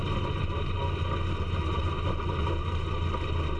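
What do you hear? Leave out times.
Dirt-track race car's engine heard from inside its cockpit, running steadily at track speed.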